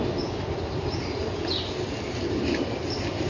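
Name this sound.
bird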